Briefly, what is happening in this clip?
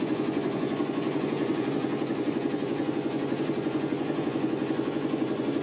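Air compressor of a class 451 electric multiple unit running with a steady rhythmic pulsing hum.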